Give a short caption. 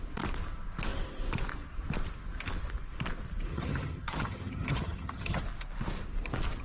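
Footsteps of a person walking at a steady pace on a paved footpath, a regular series of short scuffing steps, over a low rumble.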